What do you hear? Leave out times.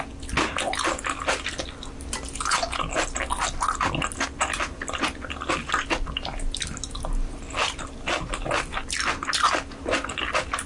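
Close-miked eating sounds of raw ice goby sashimi and green vegetables: continuous wet chewing, slurping and lip smacks, a dense run of short clicks and squelches that swells with each new mouthful.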